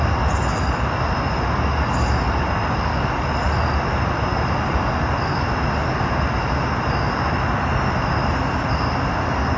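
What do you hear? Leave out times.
Outdoor night ambience: night insects trill steadily at a high pitch, with a few short, very high buzzes scattered through, over a steady low rumble.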